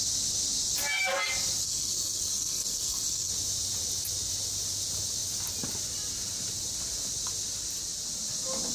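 Steady high-pitched chorus of evening insects, with one short, loud horn-like toot about half a second in.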